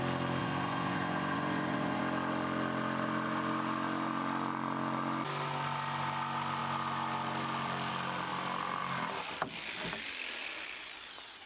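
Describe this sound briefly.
Electric jigsaw cutting plywood.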